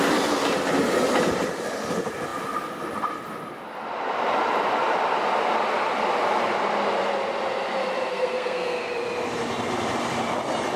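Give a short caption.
Electric commuter train approaching and passing close by.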